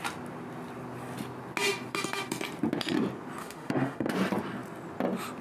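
Knocks and metallic clinks as a wooden mounting board's protruding bolts are worked into holes in a car hood, the bolts tapping the sheet metal. The clink about one and a half seconds in rings briefly. A steady low hum runs underneath.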